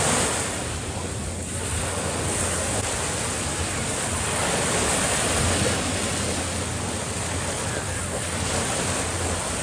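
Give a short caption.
Small sea waves breaking on a sandy beach.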